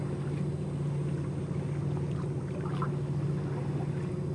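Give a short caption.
Sea kayak paddle dipping in calm water, with light splashes and drips scattered through, over a steady low hum.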